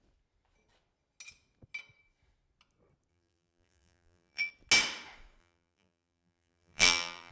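Hammer striking a steel punch held on a thick steel strip that rests on a wooden stump, to put a bend in the strip. A couple of light taps come first, then two hard, ringing metallic blows about two seconds apart.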